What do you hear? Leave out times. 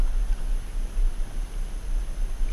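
Single-bladed paddle stroking the water beside a small canoe, with soft splashes now and then, under steady low wind noise on the microphone.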